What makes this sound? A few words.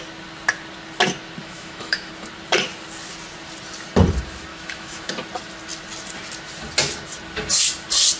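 scouring pad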